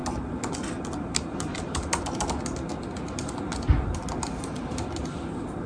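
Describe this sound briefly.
Typing on a laptop keyboard: quick, irregular key clicks over a low, steady room hum.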